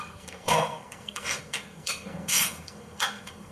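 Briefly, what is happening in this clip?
Toiletries being handled, giving a string of sharp knocks and clicks.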